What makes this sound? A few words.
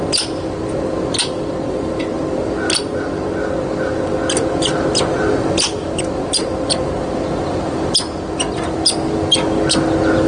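squirrel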